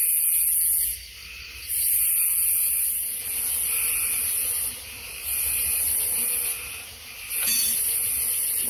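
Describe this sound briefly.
A chorus of night insects calling in a steady rhythm.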